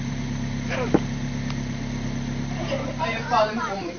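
Citroën Berlingo van's engine idling with a steady low hum, and a short sharp click about a second in.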